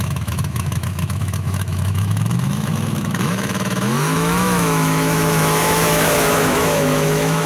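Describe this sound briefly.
Mud trucks' engines running and revving hard. The engine pitch holds steady for stretches, briefly rises and falls.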